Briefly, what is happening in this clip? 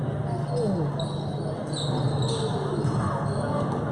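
A basketball game in a gym: a basketball bouncing on the court amid the indistinct voices of players and spectators, echoing in the large hall.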